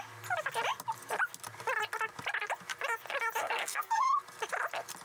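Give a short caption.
Sped-up recording of two people talking: their voices come out as fast, high, squeaky chipmunk-like chatter, with quick clicks of LEGO bricks being handled.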